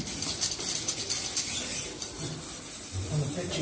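Small wheeled robot driving across the arena board with a barrel in its gripper: a steady rasping rub of its drive motors and wheels, crossed by fine ticks.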